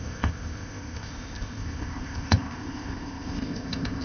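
Light clicks and taps from the switch panel and dash trim being handled during fitting, with one sharper click about two and a half seconds in, over a low, steady background rumble.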